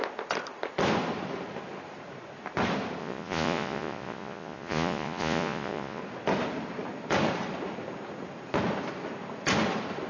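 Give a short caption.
Aerial firework shells bursting.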